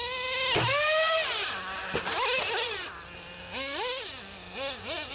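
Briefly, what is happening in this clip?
Nitro glow engine of a radio-controlled monster truck revving, its high-pitched whine rising and falling in repeated bursts as the throttle is worked.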